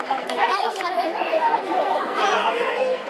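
Loud crowd of many people talking at once, a dense babble of overlapping voices.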